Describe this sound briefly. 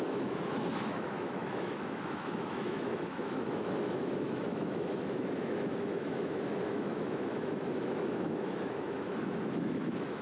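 Steady rush of wind over the microphone of a road bike riding fast, around 40–47 km/h, mixed with the hum of its tyres on asphalt.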